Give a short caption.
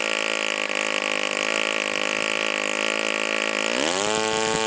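YS FZ63S four-stroke glow engine running unmuffled at high speed, turning an APC 11x7 propeller.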